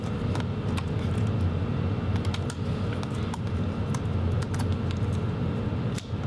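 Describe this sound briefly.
Many small, irregular clicks and taps from a screwdriver turning out screws and from fingers handling a laptop's I/O board and plastic palm-rest case, over a steady low rumble.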